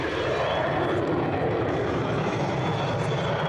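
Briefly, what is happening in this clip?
Swept-wing jet fighter in afterburner running loud as it makes low passes.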